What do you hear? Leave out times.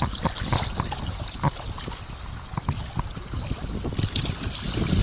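Wind buffeting the microphone on a kayak, over water lapping and splashing against the hull and paddles.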